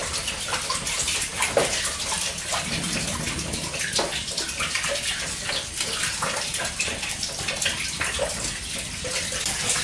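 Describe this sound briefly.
Running water.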